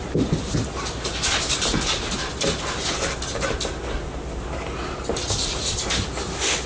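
Light knocks and clicks of plastic corner pieces being pushed and worked into the corners of a sheet-metal oil pan, a few sharp taps spaced irregularly, over a soft breathy sound that comes and goes.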